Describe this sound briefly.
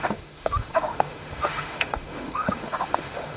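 Poultry calling softly: a scatter of short, quiet chirps and clucks, with light knocks and taps among them.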